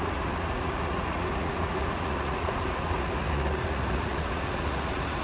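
Tour buses idling at the kerb: a steady low engine rumble with a constant hum, unchanging throughout.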